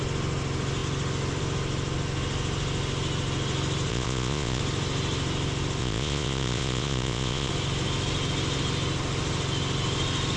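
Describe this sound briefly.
Helicopter engine and rotor running steadily: a constant loud drone with a strong low hum.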